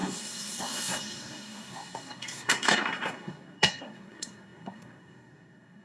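Chopsticks clicking and clinking against a plate while picking up sushi: a soft rustle in the first second or so, then several sharp clinks.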